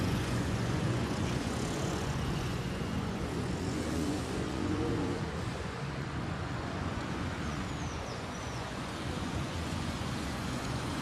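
Road traffic on a city avenue: a steady rumble of passing cars, with one engine's note standing out for a few seconds near the middle.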